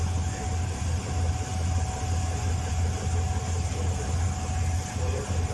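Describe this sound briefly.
GEK-class GE diesel-electric locomotive No. 4043 of the State Railway of Thailand idling while standing: a deep, evenly pulsing engine throb with a faint steady whine above it.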